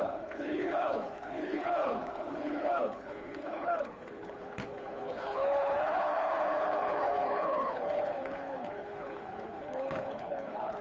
Madeira Drive, Brighton - Brighton and Hove Albion Football Fans
The end of the victory parade celebrating Brighton and Hove Albion wining the English League 1. Fans chanting and singing.
South East England, England, United Kingdom, 8 May 2011, 06:45